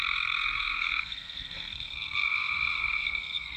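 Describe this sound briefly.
Chorus of frogs calling.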